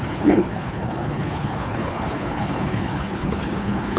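Steady street traffic noise from passing cars, with one short loud sound about half a second in and a low steady hum that comes in past the middle.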